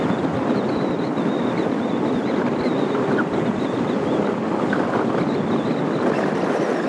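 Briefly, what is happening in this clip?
Wind buffeting the microphone held out of the window of a moving ALe 940 electric railcar set, over the steady running noise of the train on the rails.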